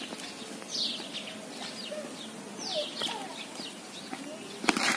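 Birds chirping faintly: a run of short, quickly falling high calls, several a second, with a couple of soft knocks near the end.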